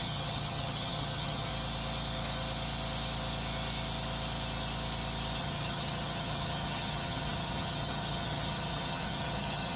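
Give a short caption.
California Air Tools 8-gallon oil-free air compressor running steadily, its motor and pump filling the tank while pressure builds.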